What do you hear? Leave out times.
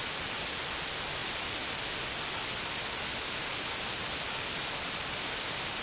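Loud, steady static hiss, brightest in the high end and unchanging, with no other sound: the noise of a corrupted audio track.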